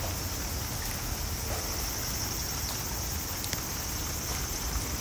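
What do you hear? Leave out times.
Steady chorus of summer cicadas: an even, high hiss that does not let up, over a low rumble, with a few faint ticks scattered through it.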